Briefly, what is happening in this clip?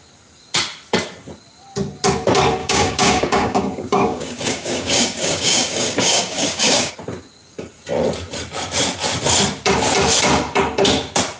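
A curved wooden piece being worked by hand in rapid back-and-forth strokes, wood rubbing on wood or abrasive.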